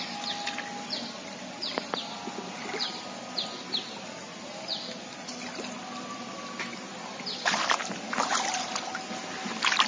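A bird calling over and over with short, high notes that fall in pitch. From about seven and a half seconds in, water splashes and sloshes as a person wades through it.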